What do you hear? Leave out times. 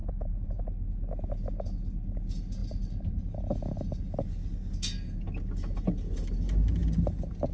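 Vehicle engine running with a steady low rumble, with scattered clicks and rattles from the moving vehicle.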